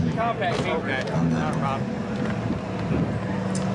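A wrecked demolition derby minivan's engine running, with indistinct voices over it in the first second or so.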